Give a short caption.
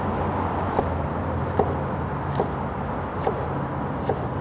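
Chef's knife slicing jalapeño, lime and ginger on a wooden cutting board.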